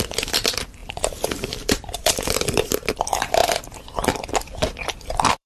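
A big plastic bag of popcorn crinkling and crunching as a man bites and chomps at it with his mouth: a dense, uneven run of crackles and crunches. The sound cuts off abruptly near the end.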